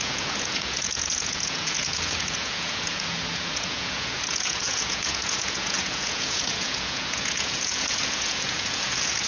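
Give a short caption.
Clear plastic packaging film crinkling as film-wrapped stacks of cups are handled: a dense, irregular crackle.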